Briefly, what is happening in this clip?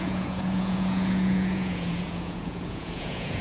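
Vehicles passing on a rain-wet street with tyre hiss, in three swells.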